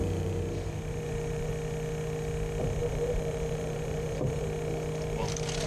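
A steady low hum with a fainter higher tone, broken by two faint knocks about a second and a half apart and a few light clicks near the end.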